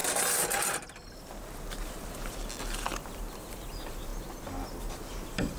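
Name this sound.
metal skewers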